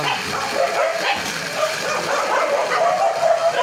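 Electric water pump motor running steadily, started automatically by its newly fitted pressure controller because a tap is open. A dog's calls sound over it.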